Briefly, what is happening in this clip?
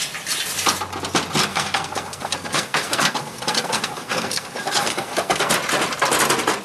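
Metal tools and a loaded wheelbarrow clattering and clinking as work gear is packed up and wheeled over cobbles.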